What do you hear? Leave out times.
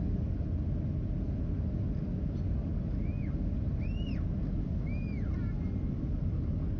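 Steady, loud rumble of a Boeing 767-300 in flight, the engine and airflow noise heard inside the cabin.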